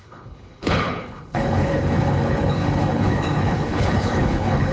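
A single sharp bang about a second in. Then, from about one and a half seconds in, a treadmill motor and belt run steadily under a runner, with a faint steady whine.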